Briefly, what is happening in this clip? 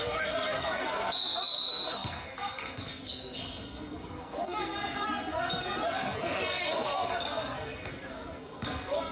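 Basketball bouncing on a hardwood gym floor during a game, with players' and spectators' voices echoing around the gym.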